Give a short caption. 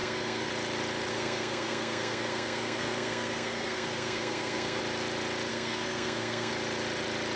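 Old 11 HP Briggs & Stratton gas engine running steadily at constant speed, belt-driving a log splitter.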